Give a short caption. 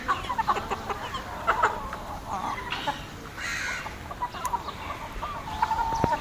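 Young chickens clucking and calling in many short, repeated notes while they feed, with a few sharp ticks among the calls.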